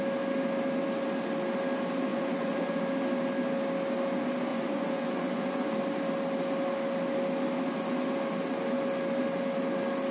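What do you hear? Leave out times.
Jack-up barge machinery running during jack-down: a steady loud hum with a constant whine over it, unchanging throughout.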